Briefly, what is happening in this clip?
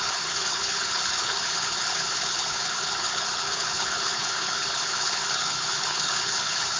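VCR fast-forwarding a videotape: a steady mechanical whir and hum from the deck's reel motor and the fast-winding tape, with a fine rapid flutter underneath.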